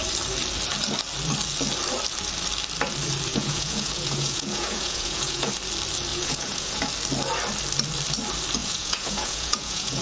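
Chopped onions and green chillies frying in oil, sizzling steadily while a spatula stirs them, with scattered light scrapes and taps of the spatula on the pan. The ginger-garlic paste has just gone in.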